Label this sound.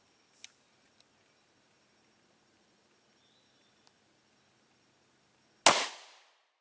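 pistol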